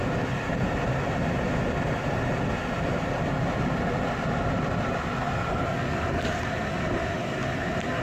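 Steady traffic rumble heard from a car stopped at an intersection: engines idling and running, with two faint clicks late on.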